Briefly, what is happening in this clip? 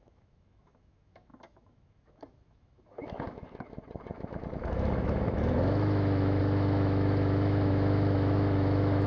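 Briggs & Stratton overhead-valve engine on a new push mower starting for the first time.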